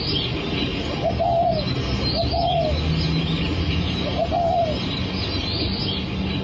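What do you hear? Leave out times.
Spotted dove cooing: a series of short, arching coos, about six in all, with high chirps of small birds behind them.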